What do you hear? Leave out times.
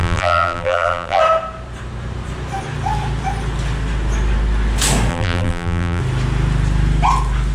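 Phú Quốc ridgeback dogs barking.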